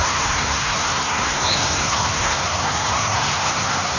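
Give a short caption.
Small garden water fountain splashing steadily, its jet of droplets falling back with a continuous patter.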